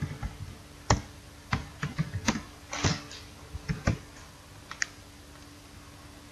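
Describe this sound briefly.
Computer keyboard being typed on.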